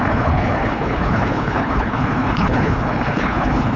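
Steady background hiss with a few faint, short clicks in the second half as resin diamond-painting drills are pressed onto the canvas with a drill pen.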